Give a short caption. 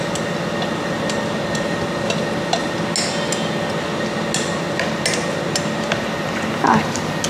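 Wooden chopsticks scraping and clinking against a stainless-steel bowl as a thick sauce is scraped out into a plastic box, with scattered light clicks and a wet squish.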